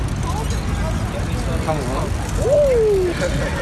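Steady low rumble of wind and rolling noise on the microphone of a bicycle being ridden in a wheelie. About three seconds in, a voice gives one short call that falls in pitch.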